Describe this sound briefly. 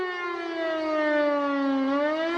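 E57 civil-defence motor siren sounding the 'Warnung' signal.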